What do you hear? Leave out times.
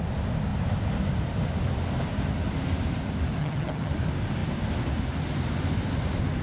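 Electric suburban multiple-unit train passing close by: a steady rumble of wheels on the rails.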